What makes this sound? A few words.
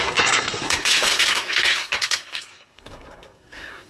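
rocks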